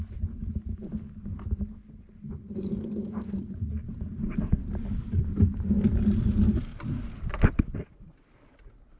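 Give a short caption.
Fat-tire bike rolling over a bumpy sandy trail: rumbling tyres, rattles and knocks, with a steady low hum.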